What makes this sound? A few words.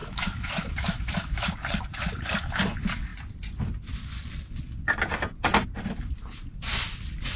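water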